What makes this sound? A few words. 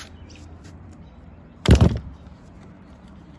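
cordless drill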